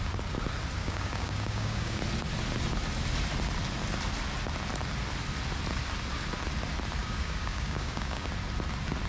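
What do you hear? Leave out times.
Heavy rain falling on a city street.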